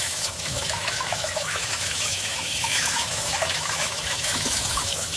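Water heater drain water running steadily from a hose end over a hand and splashing into a sump pit, as the tank is flushed of sediment.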